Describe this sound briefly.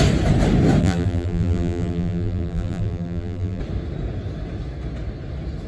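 R160 subway train with Siemens propulsion pulling out of the station.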